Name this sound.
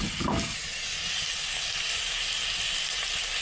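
frying food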